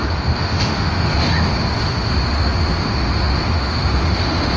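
Steady high-pitched insect chorus trilling without a break, with a single faint click just under a second in.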